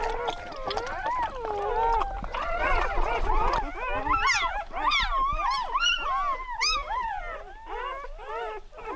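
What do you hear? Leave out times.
Newborn Weimaraner puppies squeaking and whimpering: many short, overlapping cries that rise and fall.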